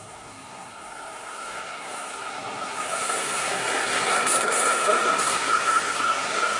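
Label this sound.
freight train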